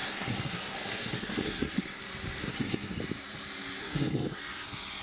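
Hexacopter's six Turnigy Park 450 brushless motors and propellers whining steadily in flight, with irregular low rumbles of wind buffeting the microphone.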